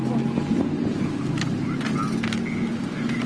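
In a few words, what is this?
bus engine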